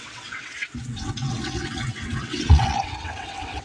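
Rice being rinsed at a stainless steel kitchen sink: starchy rinse water pours out of a plastic bowl and splashes into the sink, then the tap runs into the bowl to refill it. A single knock about two and a half seconds in is the loudest moment.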